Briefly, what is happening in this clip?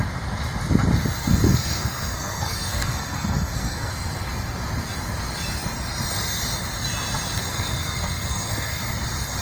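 Freight train of open-top wagons rolling past.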